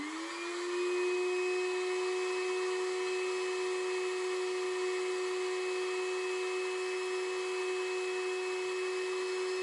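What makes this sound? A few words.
meat grinder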